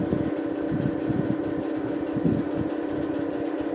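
Steady machine hum, with irregular low rumbles from the phone being moved and handled.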